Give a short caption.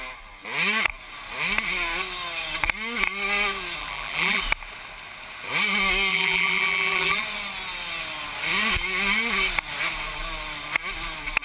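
Yamaha YZ125 125cc two-stroke single-cylinder motocross engine racing, heard from the rider's helmet: the revs climb and drop again and again through shifts and throttle chops for jumps and turns.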